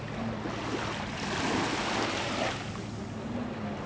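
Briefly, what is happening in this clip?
Small waves washing up onto the beach close by, in two swells of hiss.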